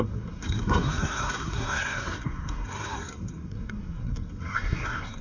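Spinning reel being cranked on a retrieve, its gears whirring in a whine that rises and falls with each turn of the handle.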